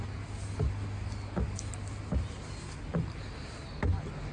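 Footsteps on wooden decking, one thudding step about every 0.8 seconds, over a steady low hum.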